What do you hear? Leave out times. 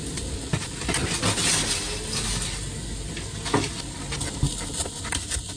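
Scattered light clicks and taps of kitchen work: a knife buttering halved English muffins on a plate, and muffins being turned over in a nonstick frying pan.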